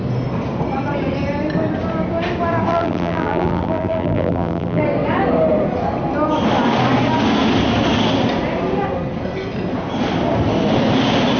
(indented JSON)
{
  "title": "Mercado Público de Lorica - Cordoba - Colombia",
  "date": "2015-09-03 09:38:00",
  "description": "Mercado Publico de Lorica en Cordoba - Colombia durante el rodaje documental de la ESTRATEGIA DE COMUNICACIÓN Y SU\nIMPLEMENTACIÓN, PARA LA PROMOCIÓN DE DERECHOS ECONOMICOS SOCIALES, CULTURALES, EXIGIBILIDAD DE DERECHOS Y ACCESO A LA JUSTICIA DE LAS VÍCTIMAS DEL CONFLICTO.",
  "latitude": "9.23",
  "longitude": "-75.82",
  "altitude": "8",
  "timezone": "America/Bogota"
}